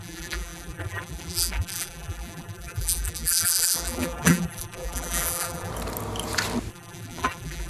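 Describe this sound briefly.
Small plastic slime containers handled over a glass bowl.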